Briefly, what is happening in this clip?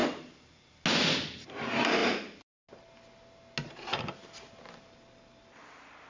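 Mallet blows on the plunger of a Primatech H330 manual flooring nailer, driving nails into tongue-and-groove hardwood flooring.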